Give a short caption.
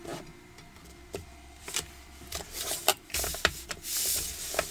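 Paper being handled on a paper trimmer's base: a folded paper bag slid, pressed and lined up, with rustling and scattered small clicks and knocks.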